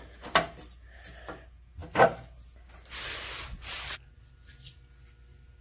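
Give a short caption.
A few sharp knocks and rubs from the lathe's loose speed-change handles being handled against the machine.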